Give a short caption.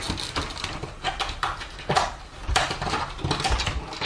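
A cat flinging itself against a door, with irregular knocks and thuds and scuffling against the door and floor.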